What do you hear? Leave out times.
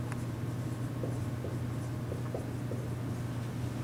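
Dry-erase marker writing on a whiteboard: faint short strokes and taps scattered through, over a steady low hum in the room.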